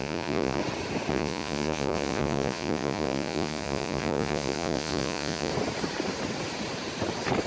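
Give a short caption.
Strong wind buffeting the microphone in irregular gusts, over the wash of rough surf breaking on shoreline rocks.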